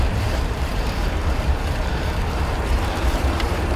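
Steady low rumble of street traffic and wind rushing past a camera moving at bicycle speed among cars.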